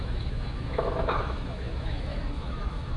鹿港天后宮, Lukang Township - In front of the temple square
In front of the temple square, tourist